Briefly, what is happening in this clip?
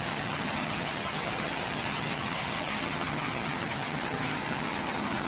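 Tiered waterfall rushing steadily over rock ledges into a pool: an even, unbroken hiss of falling water.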